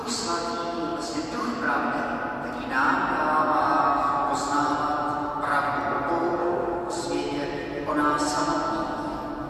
Prague, Czech Republic - Church of st. Antonin at Strossmayer square
Early evening at the Square of Strossmayer, in front and inside of the church of St Antonín Paduánský, The church was founded in the beginning of 20th century. First official name in 1908 was Bubenské Square, however was called In front of the church.